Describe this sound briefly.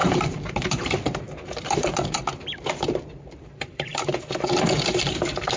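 Quail pecking at a plastic feeder: quick irregular taps and clicks of beaks on hard plastic.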